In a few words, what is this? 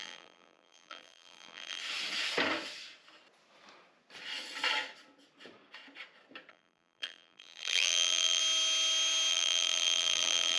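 cordless drill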